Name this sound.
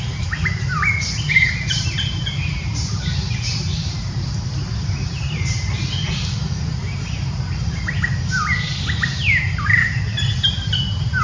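bird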